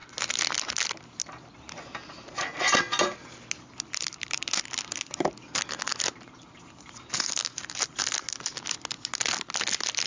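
Clear plastic wrapping being crinkled and torn off a trading card tin, in bursts of crackling with short quiet pauses between them.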